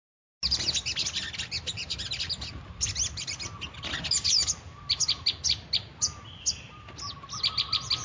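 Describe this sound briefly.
Sogon (brown-throated sunbird) calling: rapid high chirps and short trills in bursts.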